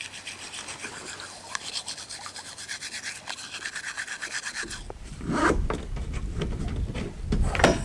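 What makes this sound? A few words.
toothbrush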